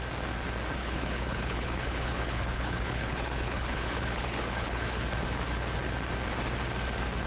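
Steady hiss with a low hum and a faint thin whine, the background noise of an old film soundtrack, with no distinct event standing out.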